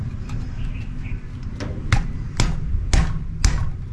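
Sharp knocks, about two a second, starting about halfway through, as a new footpeg is worked onto its mount on a motorcycle. A low steady hum runs underneath.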